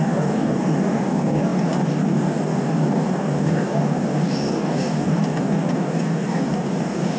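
Steady low rushing background noise, with a few faint, short high bird chirps about halfway through and again near the end, and a few light clicks.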